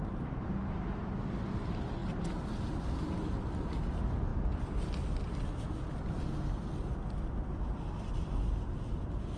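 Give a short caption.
Steady low outdoor rumble of background noise, with a few faint clicks.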